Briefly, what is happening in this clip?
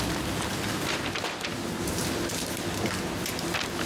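Takeaway packing at a counter: a paper bag rustling and cardboard burger boxes being handled and set down, many small clicks and knocks over a steady low hum.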